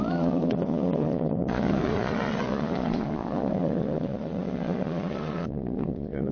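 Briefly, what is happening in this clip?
Wind buffeting an action camera's microphone while walking, a steady rumbling noise.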